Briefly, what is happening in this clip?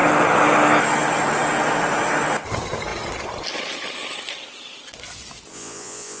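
A rapid series of metalworking sounds cut one after another.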